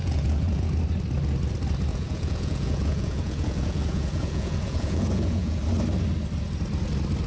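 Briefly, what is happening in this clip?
Chevrolet Impala bubble-top's engine idling steadily with a low, even pitch.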